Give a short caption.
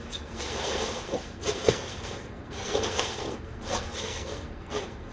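Bubble wrap rustling and crinkling against the cardboard as it is tucked in around items in a cardboard box, in short irregular bursts with a few light knocks.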